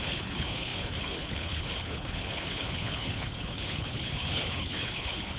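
Heavy rain hitting a car's windshield and body, heard from inside the car as a steady dense hiss with a low rumble underneath.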